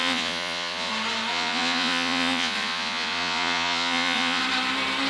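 Citroën C2 R2 Max rally car's engine at full throttle, heard from inside the cockpit, accelerating down a straight. The pitch climbs and drops twice with quick upshifts, about half a second in and again just under halfway, the second with a click, then climbs slowly again.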